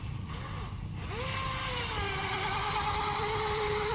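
Electric RC speed boat with a Racerstar brushless motor on a 3S battery: a couple of short throttle blips, then from about a second in a steady high motor whine with hissing spray. The whine sags slightly in pitch and cuts off abruptly when the throttle is released.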